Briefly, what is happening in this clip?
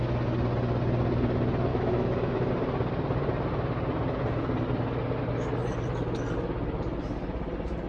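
Steady drone of a nearby AgustaWestland AW101 search-and-rescue helicopter's rotors and turbines, a low thrum that swells a little late on.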